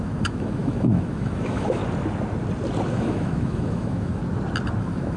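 Gentle lapping of shallow water at the shoreline, an even wash of noise. A soft low thump about half a second in, and a couple of faint sharp clicks.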